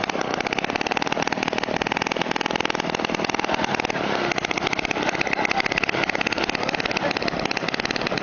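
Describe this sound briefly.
A moped engine revving and passing close by several times.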